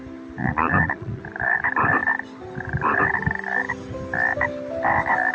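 Frog croaking: short rasping pulsed calls repeated about once a second. A brief burst of noise cuts in near the end.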